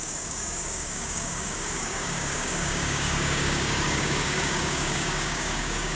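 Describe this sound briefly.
Street traffic.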